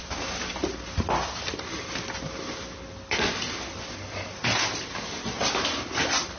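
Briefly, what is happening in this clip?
Irregular footsteps and scuffs on a gritty, debris-strewn floor.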